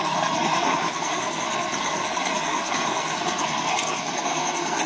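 Homemade used-oil burner stove with a small electric blower fan, burning at full flame: a loud, steady rush of fire and forced air.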